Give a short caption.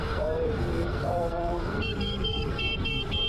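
Motorcycle riding on a mountain road, with steady wind rush over the microphone and engine noise. Indistinct voices come through on and off.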